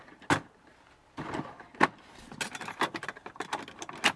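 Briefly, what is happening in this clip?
Hard plastic clicks, knocks and rattles from a Husky plastic rolling toolbox organizer being handled: the top organizer lid shut and clicked into place, with small items rattling inside.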